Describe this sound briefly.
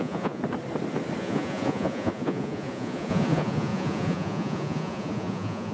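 Mercedes-Benz 180E four-cylinder engine running hard on track, heard from inside the stripped cabin with heavy road and wind noise.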